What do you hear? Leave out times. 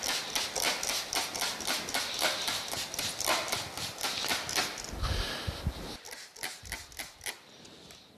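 Stiff-bristled scrub brush working rapidly back and forth over the painted metal cover of a 1938 Remington Rand typewriter, scrubbing off grime and cracked, peeling paint. The scrubbing stops briefly a few times.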